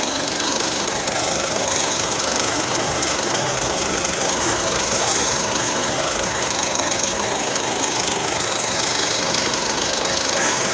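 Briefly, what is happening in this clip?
Homemade belt-driven branch chipper, powered by a small petrol engine, running steadily while branches are fed in and cut into chips: the engine's steady running mixed with continuous cracking and splintering of wood.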